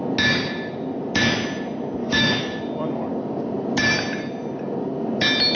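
Sledgehammer striking a handled punch held on red-hot iron on an anvil, driving the eye hole of a hammerhead. There are five loud ringing metallic clangs about a second apart, with a longer pause before the fourth, and a quick cluster of clinks near the end.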